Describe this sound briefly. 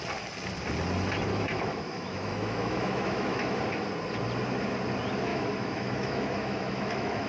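JCB backhoe loader's diesel engine working under load as its front bucket pushes earth and rock, growing louder as it comes closer.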